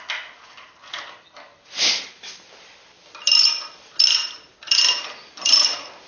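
Socket ratchet wrench clicking through four back-strokes, about one every three-quarters of a second, as a bolt on a stepper-motor gear-drive mount is tightened. Small metal handling clicks and a brief swish come before it.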